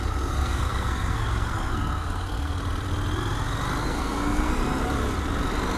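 KTM motorcycle engine running under way, with a steady low rumble; its pitch rises from about three seconds in as the bike speeds up.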